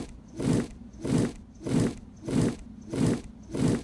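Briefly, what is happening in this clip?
Miniature spoon mixing mashed potato salad with mayonnaise in a tiny glass bowl.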